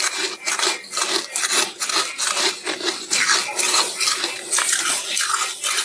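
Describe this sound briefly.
Freezer frost crunching close to the microphone: a dense run of irregular crisp crackles, with several louder crunches.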